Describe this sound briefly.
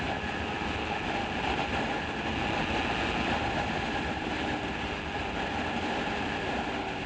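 Small motor scooter on the move: a loud rush of wind over the helmet-mounted camera with the engine running underneath.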